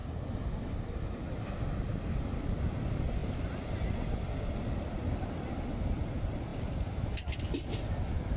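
Sea waves rolling in and breaking on a rocky shore, with heavy wind buffeting the microphone into a steady low rumble. A few brief sharp sounds come about seven seconds in.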